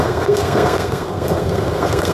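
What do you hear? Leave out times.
Footsteps through dry leaf litter and undergrowth.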